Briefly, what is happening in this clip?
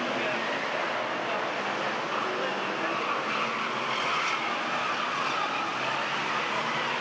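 A pack of Formula 1 stock car engines running steadily around an oval track, their pitches rising and falling as the cars pass.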